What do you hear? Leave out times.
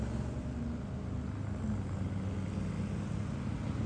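The 2019 Audi RS 5's twin-turbocharged 2.9-litre V6 running.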